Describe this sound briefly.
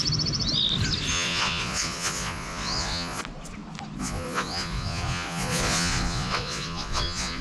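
Birds singing, with repeated high trills and whistled notes, over a low steady outdoor background.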